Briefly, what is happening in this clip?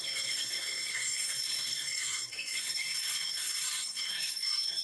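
Manx Electric Railway No. 34, a diesel-powered works locomotive, approaching and growing louder.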